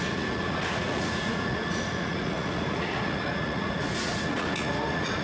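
Steady fan-like background noise of a kitchen, with a faint steady high whine running through it. A few light clicks come near the end.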